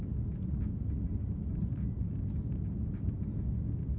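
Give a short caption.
Jet airliner cabin noise during the climb after takeoff: the engines and rushing air make a loud, steady, deep rumble heard from a window seat.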